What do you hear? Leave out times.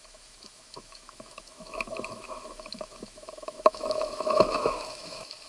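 Underwater sound in shallow sea: muffled water movement and bubbling, with several sharp clacks.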